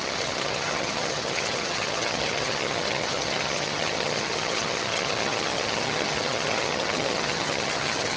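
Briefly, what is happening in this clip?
Steady rain falling on trees and a lawn: an even hiss with no breaks.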